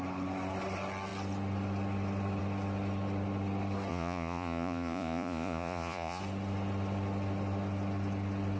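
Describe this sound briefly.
Heavy diesel engine running steadily.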